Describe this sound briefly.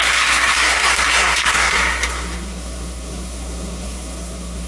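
Audience applauding after an acceptance speech.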